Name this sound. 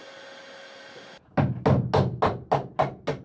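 hammer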